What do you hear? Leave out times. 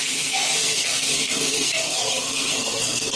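Spice masala sizzling as it fries in oil in a stainless steel kadai, stirred and scraped with a slotted steel spoon, frying until it turns a little yellow.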